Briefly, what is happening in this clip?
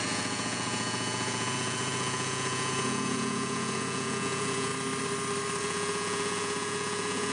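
Small belt-driven watchmaker's lathe running at steady speed with a whine, turning a brass clock wheel's arbor while the stub of a broken pivot is cleaned off its shoulder.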